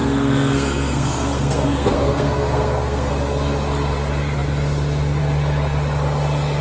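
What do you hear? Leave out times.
Motorboat engine running at a steady speed out on the water, a constant low drone.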